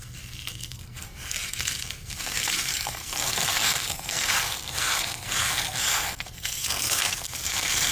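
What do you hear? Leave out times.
Dense, rapid, irregular crunching of a crumbly, powdery material being crushed.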